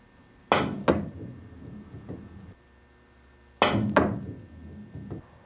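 Two pool shots: each is a crisp click of a very soft Ultraskin cue tip striking the cue ball, followed about half a second later by a second knock as the ball hits the cushion. The first shot comes just under a second in, the second about four seconds in.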